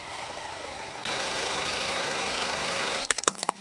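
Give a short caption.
A car tyre rolling over and crushing plastic toy vehicles one after another.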